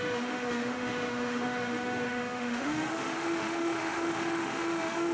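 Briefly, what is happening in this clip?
Vitamix blender motor running steadily, blending rice, dates and walnuts with water.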